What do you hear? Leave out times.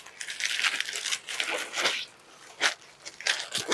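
Crinkly rustling of a set of packed cotton sarees being handled and laid out, in irregular bursts with a couple of short pauses.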